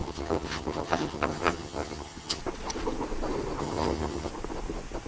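Irregular light clicks and taps of a hooked fish being unhooked with pliers at the side of a metal rowboat: pliers and the lure's hooks clinking while the fish struggles.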